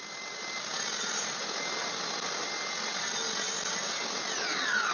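Table saw running with a steady high whine as its blade cuts a mitre through a pine board on a miter sled; the pitch dips briefly under load. Near the end the saw is switched off and the blade winds down, its whine falling steadily in pitch.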